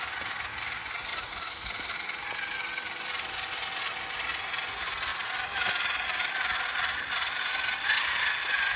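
Small RC crawler truck's 370 electric motor and two-speed gearbox whining as it drives, the pitch wavering up and down with the throttle.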